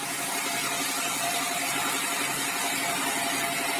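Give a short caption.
Sawmill running steadily under load, its saw and drive engine making a continuous loud mechanical noise as a bengkirai log on the carriage is sawn into boards.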